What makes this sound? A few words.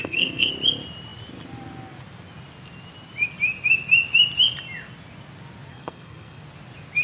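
cuckoo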